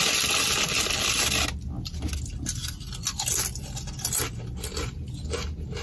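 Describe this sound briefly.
Close mouth sounds of eating: chewing, lip smacks and finger-licking clicks over a steady low hum.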